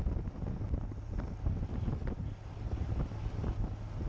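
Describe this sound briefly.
Wind buffeting the microphone of an action camera mounted on a moving road bike, a loud, steady rumble with constant flutter.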